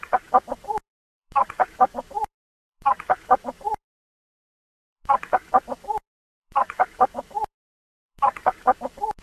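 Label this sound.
chicken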